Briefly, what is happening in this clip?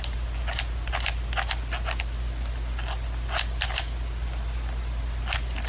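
Light, irregular clicks of game-controller buttons being pressed, over a low steady hum.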